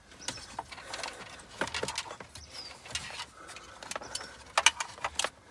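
Irregular light plastic clicks and knocks with some rustling as a Belsee 12.3-inch head unit in its dash bezel is worked into a Toyota FJ Cruiser's dashboard, with a few sharper clicks a little after four seconds in.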